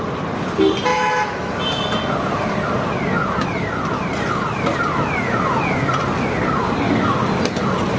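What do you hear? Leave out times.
Busy street ambience: background voices and passing traffic, with short car horn toots now and then.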